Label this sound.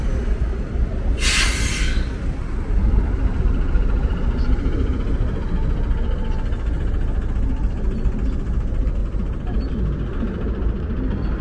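bus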